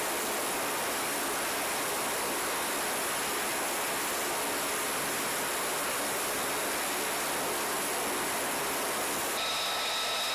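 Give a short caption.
Steady whine of an F-35A's running F135 jet engine, holding fixed tones over a rushing noise.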